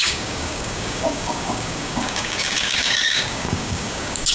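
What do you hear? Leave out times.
Pet budgerigars chirping in quick, high clusters.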